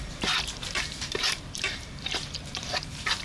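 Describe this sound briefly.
A spoon stirring a thick hor mok mixture of curry paste, coconut milk and fish pieces in a large aluminium pot: wet squelching, with irregular clicks and scrapes as the spoon knocks against the metal.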